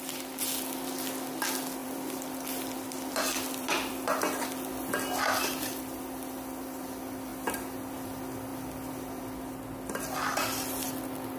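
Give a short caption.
Steel slotted spatula scraping and clacking against a stainless steel pan while stirring semolina into a spice tempering, with a light sizzle, over a steady low hum.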